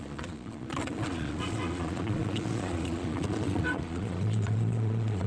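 Car running, heard from inside the cabin: a steady hum with a click about half a second in, then a stronger, steady low drone from about four seconds in.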